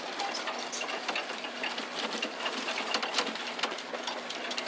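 Small vehicle engine running steadily, a low hum under a dense rattle of clicks and knocks as the vehicle jolts along a rough dirt track.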